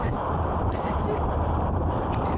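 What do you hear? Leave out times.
Wind buffeting an action camera's microphone.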